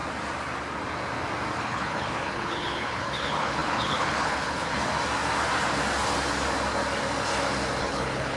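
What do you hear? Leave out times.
Distant motor noise.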